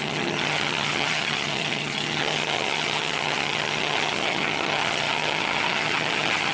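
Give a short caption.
Large truck-mounted wood chipper running steadily while it shreds brushwood fed in by a grapple, with scattered cracking and splintering of branches.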